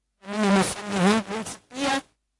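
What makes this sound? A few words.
singing voice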